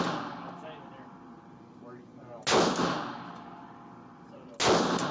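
Three shots from a Hi-Point 9mm pistol, about two seconds apart, the first right at the start; each sharp crack rings out with a long echo off the indoor range's walls.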